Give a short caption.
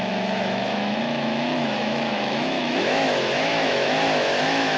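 Supercharged engine of a two-wheel-drive pulling truck running hard at high revs under load as it drags the sled.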